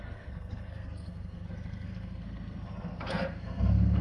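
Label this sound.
diesel engine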